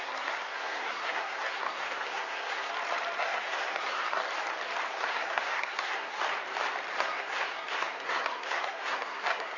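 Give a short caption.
A large audience applauding.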